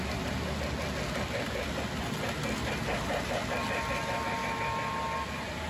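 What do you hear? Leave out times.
Model trains running on a layout: a steady rumble of motors and wheels on track.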